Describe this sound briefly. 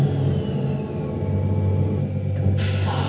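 Mazak CNC lathe turning a bar stock part.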